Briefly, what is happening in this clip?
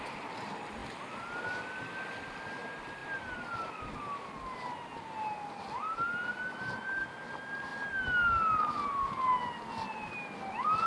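An emergency vehicle siren on its wail setting: the pitch climbs quickly, holds.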